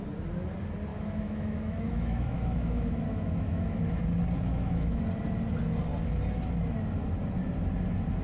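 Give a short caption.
Scania K270UB bus's five-cylinder diesel engine heard from inside the saloon.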